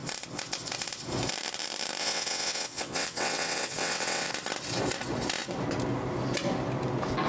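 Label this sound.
welder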